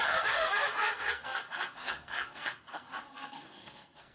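A man laughing hard in rapid bursts, about four a second, loudest at first and trailing off over about three seconds.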